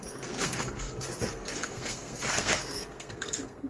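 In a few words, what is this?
fabric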